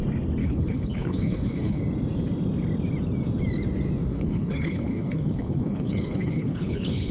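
Steady low outdoor background noise with small birds chirping, short up-and-down notes about once a second. Near the end a brief high buzz joins in.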